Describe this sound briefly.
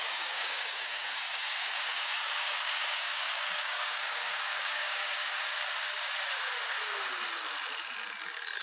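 Makita 9533B 100 mm disc grinder running free with no load, a loud steady high whirring hiss.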